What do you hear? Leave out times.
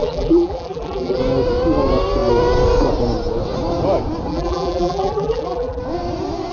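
Several nitro-powered RC race cars lapping together, their small engines repeatedly revving up and dropping back in overlapping high-pitched whines as they accelerate and brake through the corners.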